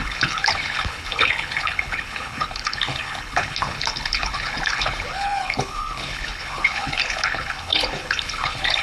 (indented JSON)
{
  "title": "Molėtai, Lithuania, lake Bebrusai, abandoned pontoon",
  "date": "2012-06-30 17:20:00",
  "description": "contact microphone on abandoned metallic pontoon",
  "latitude": "55.20",
  "longitude": "25.47",
  "timezone": "Europe/Vilnius"
}